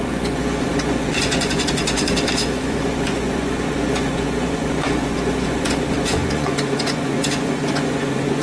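Keys of a Commodore 64C keyboard being typed: scattered soft key clicks, with a quick run of keystrokes about a second in. A steady low hum underneath drops away about six seconds in.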